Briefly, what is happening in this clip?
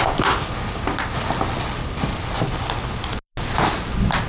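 A cat scuffling in paper wrapping beside a cardboard box: scattered rustles and sharp clicks.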